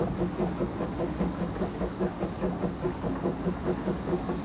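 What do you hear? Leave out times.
Small ride-on garden-railway steam locomotive and its train running along the track: a steady, rhythmic beat with the clickety-clack of wheels over the rails. It grows louder.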